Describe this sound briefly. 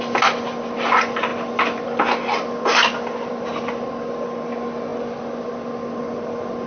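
Small handling noises as a cosmetics jar is lifted out of its cardboard box.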